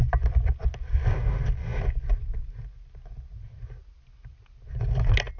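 Wind buffeting the camera microphone in uneven low gusts, with rustling and sharp clicks of handling noise as the parachute lines and camera are moved.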